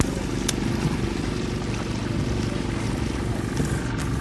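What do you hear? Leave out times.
Boat engine running steadily with a low hum, heard from on board, with a few brief clicks.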